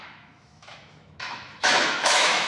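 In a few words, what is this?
impact wrench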